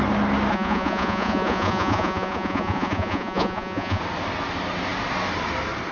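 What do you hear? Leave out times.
A motor car's engine running close by.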